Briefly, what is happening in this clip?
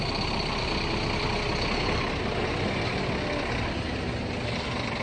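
Semi-trailer truck's diesel engine running steadily at low revs while it manoeuvres slowly.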